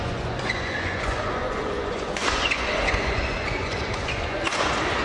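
Badminton rackets striking a shuttlecock in a doubles rally, a sharp crack every second or two, the loudest near the end. Short squeaks from shoes on the court mat fall between the hits, over a murmur of voices in a large sports hall.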